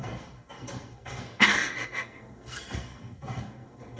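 Printer running by itself while it updates: a low steady hum with irregular mechanical clicks and whirring bursts, the loudest about one and a half seconds in.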